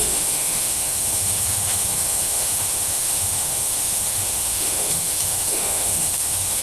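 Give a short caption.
Sajo luncheon meat slices frying in shallow oil in a pan.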